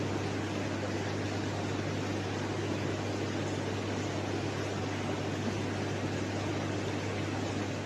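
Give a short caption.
Aquarium air pump running with a steady low hum, under an even hiss of air bubbling through sponge filters.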